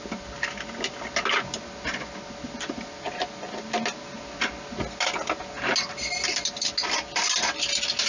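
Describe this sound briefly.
Dishes, glasses and cutlery clinking and knocking as a dishwasher is unloaded and things are stacked into cabinets.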